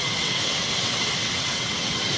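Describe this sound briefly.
F-15E Strike Eagle twin turbofan jet engines running at taxi power: a steady high whine of several tones over a broad roar.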